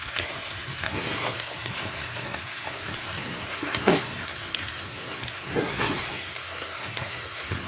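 Dry leaves and dirt rustling and crackling as a Komodo dragon drags and tugs a goat along the ground in its jaws, with scattered short clicks.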